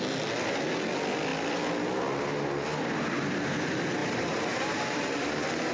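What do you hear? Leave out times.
A pack of short-track racing motorcycles circulating together, several engines overlapping and rising and falling in pitch as the riders accelerate and back off around the oval. The sound is heard inside a large enclosed hall.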